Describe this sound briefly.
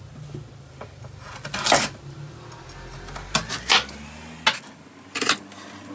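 Chef's knife chopping a bell pepper into cubes on a wooden chopping board: sharp, irregular knocks of the blade striking the board, some in quick runs of several strikes.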